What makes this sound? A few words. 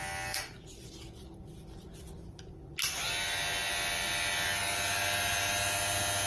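hair clipper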